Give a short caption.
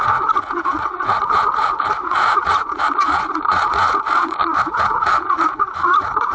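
Underwater sound picked up by a Water Wolf UW 2.0 camera towed on the line by a hooked common carp: water rushing past the housing with a steady hum and many irregular clicks and rattles.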